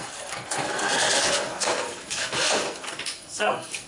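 Electric projection screen rolling up into its housing, its motor whirring steadily for about two seconds.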